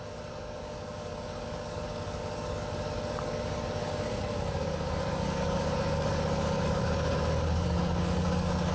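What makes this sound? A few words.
dump truck engine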